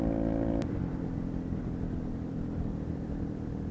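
Scooter engine running steadily under a low rush of riding wind. About a second in there is a single click, after which the engine's steady tone drops away and the sound eases down as the scooter slows.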